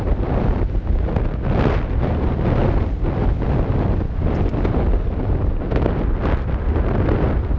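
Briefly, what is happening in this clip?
Loud wind buffeting on a GoPro's microphone during a fast mountain-bike descent on a dirt trail, with frequent short knocks and rattles from the bike and tyres hitting bumps.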